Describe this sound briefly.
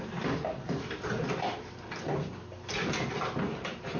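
Plastic wire-harness connectors and wiring being handled and pushed into place inside a microwave oven's cabinet. An irregular string of clicks and knocks.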